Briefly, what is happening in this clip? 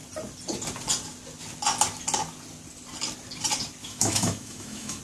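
Ferrets scrabbling in and around a wooden nest box on a tabletop: scattered light scratches and taps.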